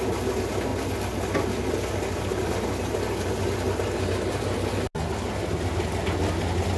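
A steady low mechanical hum, like a motor or engine running, that cuts out for an instant about four and a half seconds in.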